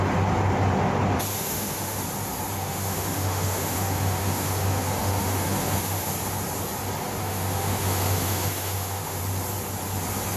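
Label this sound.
spray gun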